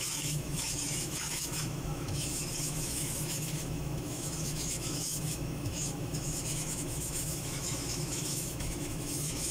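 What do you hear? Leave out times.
Wooden spatula rubbing and scraping over a nonstick frying pan, spreading melted butter. The scraping is faint and scratchy.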